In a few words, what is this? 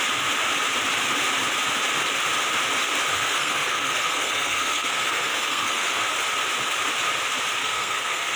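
rain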